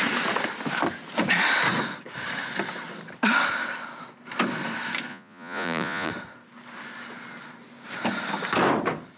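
Repeated scraping, rustling and bumping of objects being handled and shifted, in irregular bursts about half a second to a second long, over a faint steady hum.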